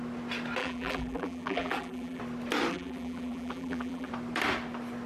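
Sharp plastic clicks and knocks, about half a dozen spaced out, as the parts and round top cover of a robot vacuum are handled and fitted during assembly.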